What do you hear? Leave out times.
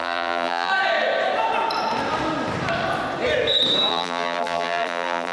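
Indoor futsal play on a wooden sports-hall floor: the ball thudding from kicks and bounces, short high squeaks of shoes on the boards, and players shouting, all echoing in the hall.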